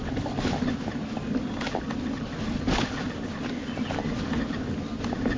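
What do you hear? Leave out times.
Electric unicycle riding over a bumpy forest dirt trail: a steady low rumble of tyre and wind on the microphone, with irregular knocks and rattles from bumps in the path.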